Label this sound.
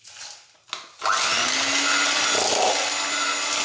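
hand mixer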